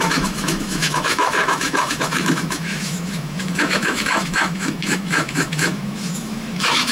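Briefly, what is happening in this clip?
Wooden stylus scratching the black coating off scratch-art paper in rapid short strokes, filling in an area of colour.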